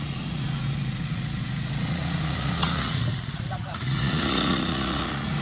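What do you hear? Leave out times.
Small quad-bike (ATV) engine running at varying speed, its note stepping up and down as the throttle is opened and eased, heard from across the field.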